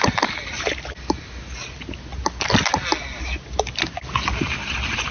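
A few sharp clicks from handling a Shimano Curado baitcasting reel and rod, then a faint steady hiss in the second half.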